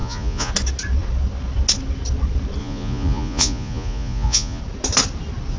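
Light, sharp metallic clicks and taps from thin steel razor-blade pieces being handled, about eight at irregular intervals, the loudest near two seconds in, about three and a half seconds in, and a close pair just after five seconds.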